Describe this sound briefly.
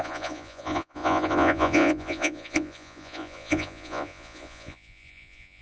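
Underwater sound through a camera housing.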